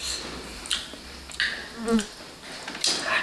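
Close-miked eating sounds of a mouthful of rice with bird's-eye chilies: wet lip smacks and mouth clicks between airy breaths, with a brief low hum about halfway through.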